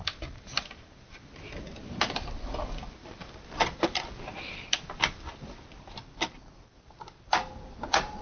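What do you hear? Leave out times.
Scattered, irregular plastic clicks and taps from the opened-up Convergent Workslate's case and circuit board as it is handled and turned over.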